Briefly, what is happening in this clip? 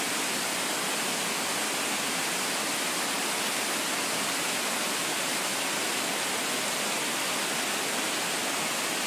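Mountain river whitewater rushing over mossy boulders in a steep cascade: a steady, even rush of water with no breaks.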